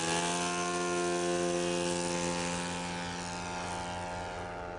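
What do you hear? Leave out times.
O.S. 1.20 four-stroke model engine of a radio-controlled P-51 Mustang going to full throttle for takeoff.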